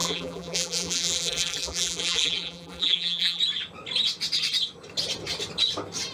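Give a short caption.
A flock of budgerigars chattering and squawking: a dense, continuous run of rapid high chirps with a few brief lulls.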